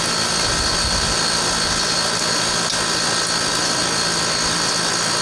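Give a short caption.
A steady mechanical hum in the background, with a few faint sharp clicks as small scissors snip water spinach stems.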